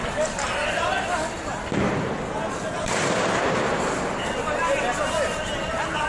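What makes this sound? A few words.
tear gas gun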